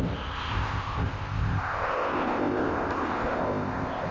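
Road traffic passing close by on a multi-lane road: a steady noise of tyres and engines that swells about halfway through as a vehicle comes past.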